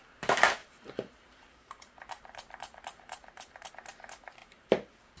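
Light clicks and taps of hands handling a clear acrylic stamp block and clear stamp on a craft mat: a brief rustle, then a run of fine ticks about five a second, and one sharper knock about four and a half seconds in as the block is set down.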